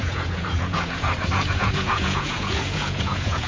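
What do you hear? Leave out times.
Hunting dog panting quickly and evenly at close range.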